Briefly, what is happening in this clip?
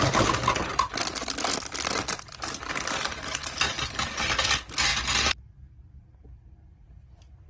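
Large plastic building blocks clattering and clicking together as pieces are handled, sorted and pressed into place.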